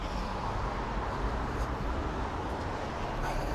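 Steady road traffic noise: a low rumble under an even hiss, holding level with no single vehicle passing.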